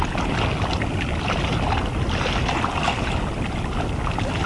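Steady low rumble of wind on the microphone over open-sea ambience.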